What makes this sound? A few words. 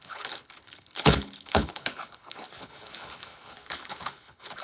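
foil balloon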